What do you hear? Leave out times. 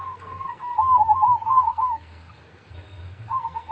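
Zebra dove (Javanese perkutut) cooing.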